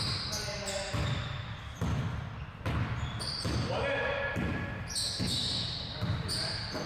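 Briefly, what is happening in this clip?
A basketball bouncing repeatedly on a hardwood gym floor during play, with sneakers squeaking and players' voices calling out, all echoing in a large gym.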